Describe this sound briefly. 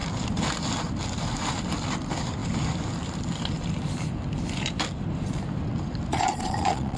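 Lumps of lump charcoal being set by hand into a metal mesh charcoal basket, with scattered light clinks, knocks and scrapes of charcoal on charcoal and metal, over a steady background rush of flowing river water.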